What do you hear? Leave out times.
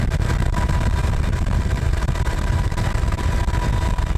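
Steady heavy rumble of a moving vehicle pacing a Canadian Pacific diesel freight locomotive. Road and wind noise blend with the locomotive's running, and a steady whine runs through it.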